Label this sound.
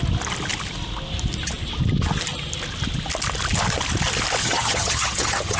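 water splashing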